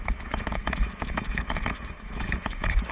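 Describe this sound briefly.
Mountain bike riding fast down a dirt-and-stone trail, heard through a camera mounted on the bike: a steady low rumble from tyres on dirt, with constant small clicks and rattles from the bike over rough ground.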